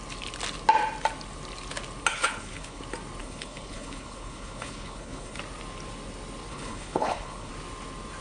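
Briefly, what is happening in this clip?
Wooden spoon stirring thick, bubbling soybean-pulp stew in a pot, with scattered sharp clacks of spoon and bowl against the pot.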